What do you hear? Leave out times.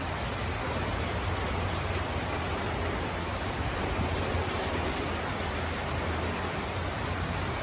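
Steady rainfall, an even dense hiss of many drops with no single sound standing out.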